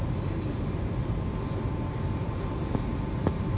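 Steady low road and engine rumble heard from inside a moving car, with a faint steady whine above it and two light clicks about three seconds in.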